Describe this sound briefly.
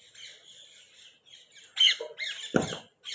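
Small birds chirping faintly.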